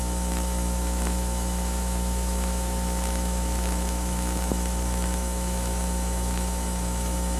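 Steady electrical mains hum with a buzz above it, carried on the soundtrack of an old analogue tape transfer where the programme audio has dropped out. Two faint clicks come about halfway through and near the end.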